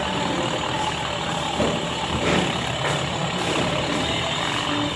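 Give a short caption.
Small red mini tractor with a rotary tiller running as it drives through shallow muddy water, a steady mechanical noise without pauses.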